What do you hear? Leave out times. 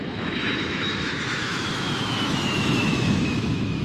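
Jet airliner flying past.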